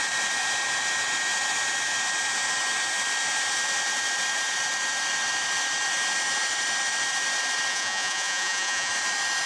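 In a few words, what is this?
heat gun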